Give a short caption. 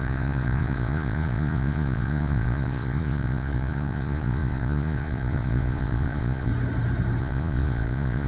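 Homemade magnet-and-flywheel rig running steadily, its 5 kg flywheel and magnet crank arms spun by a small 12 V DC electric motor, giving an even low hum.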